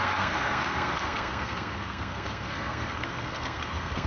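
A car rolling along a wet road, heard from outside the open window beside the front wheel: a steady hiss of the tyre on the wet pavement, mixed with road and wind noise.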